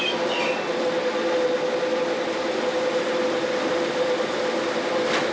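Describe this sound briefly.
1928 Brill Model 75 railcar running along the line, heard from inside its driving cab: a steady engine drone with wheel and track noise.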